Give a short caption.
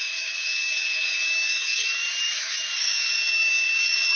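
Handheld rotary tool with a small grinding stone running at high speed: a steady high-pitched whine whose pitch wavers slightly as the stone is worked against the steel jaws of needle-nose pliers.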